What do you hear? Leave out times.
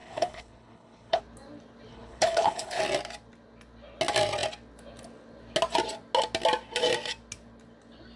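Large metal spoon clinking and scraping against a tin can while scooping out cherry pie filling, in several short bursts of clatter.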